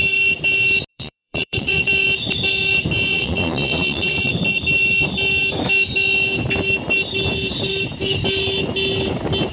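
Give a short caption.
Motorcycle running along a town road, heard from the rider's seat: a steady engine and road rumble mixed with wind noise.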